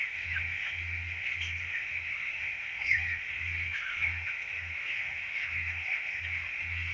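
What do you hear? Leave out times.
A large flock of 18-day-old broiler chickens peeping together in a dense, steady chorus of high calls.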